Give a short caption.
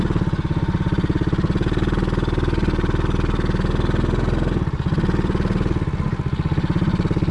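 A quad bike's (ATV's) engine running steadily while the machine is ridden along, heard close up from the rider's seat.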